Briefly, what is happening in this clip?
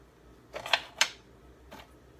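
Wire whisk clinking and scraping against a stainless steel bowl as powdered sugar and lemon juice are stirred into a thick icing paste. The strokes come irregularly.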